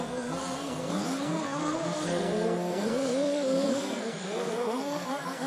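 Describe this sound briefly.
Several radio-controlled short course trucks racing, their motors whining in overlapping tones that keep rising and falling in pitch as they accelerate and back off.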